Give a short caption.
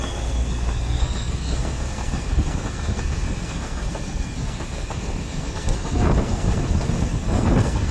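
SNCF BB 67400-class diesel-electric locomotive passing close with a train of hopper wagons.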